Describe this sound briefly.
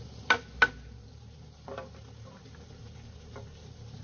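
Food frying in a pan, with a utensil stirring and striking the pan.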